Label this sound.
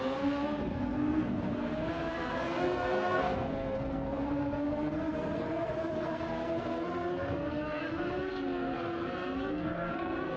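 race car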